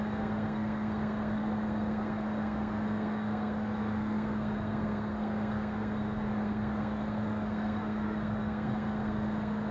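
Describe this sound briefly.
Model plane's motor and propeller in flight, a steady hum heard from on board over a rush of wind.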